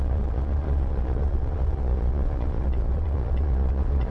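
Semi truck driving at highway speed, heard from inside the cab: a steady low engine drone mixed with tyre and road noise. Faint regular ticks come in during the second half.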